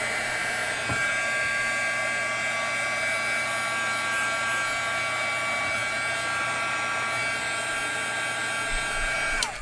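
Handheld embossing heat gun blowing a steady rush of air with a high-pitched whine. It is switched off near the end, and its whine falls away as the fan spins down.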